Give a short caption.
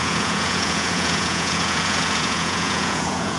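New Holland 8070 combine harvester running steadily under load, its engine and threshing machinery making a continuous dense drone.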